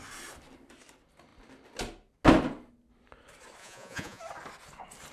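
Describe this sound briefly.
Rubbing, scraping and small knocks of packaging being handled while a capsule coffee machine is unboxed.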